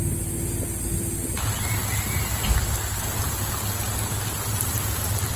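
Overhead sprinklers spraying, a steady hiss of water pattering onto leafy cuttings in the trays, which starts abruptly about one and a half seconds in.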